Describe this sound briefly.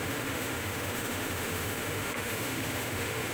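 Diced chicken breast and onions sizzling steadily in oil in a nonstick frying pan, stirred with a wooden spatula.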